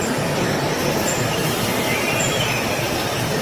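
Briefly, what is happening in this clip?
Steady outdoor background noise with faint, short high-pitched chirps scattered through it, like distant birds.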